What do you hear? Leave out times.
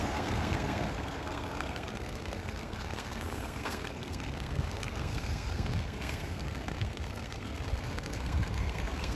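Highway coach moving off along a rain-wet street, its diesel engine running under the hiss of tyres on the wet road.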